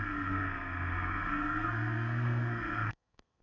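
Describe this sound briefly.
Twin brushless electric motors and propellers of an RC Catalina PBY model seaplane running in flight, heard from a camera on the airframe: a loud, steady buzzing drone whose pitch steps up and down with throttle changes.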